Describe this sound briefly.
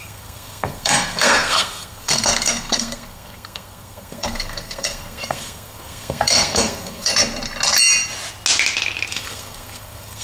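Hand lug wrench loosening and spinning off the lug nuts of a Z32 Nissan 300ZX's factory alloy wheel: irregular clusters of metallic clinks and clanks as the wrench engages the nuts and the loose nuts knock together.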